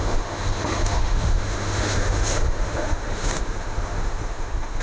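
A steady low rumble, with a few brief rustles and knocks about one, two and a half and three and a half seconds in as a small wet-masala grinder is handled and brought out to be shown.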